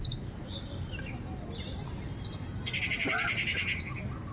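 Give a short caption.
Outdoor park ambience: insects chirring in a high, evenly pulsing rhythm, with scattered bird chirps.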